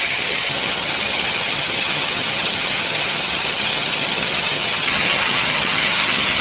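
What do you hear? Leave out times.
Water rushing and splashing down the rock cascade of a partly frozen mountain waterfall.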